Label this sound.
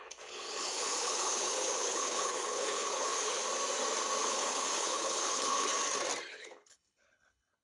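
toy truck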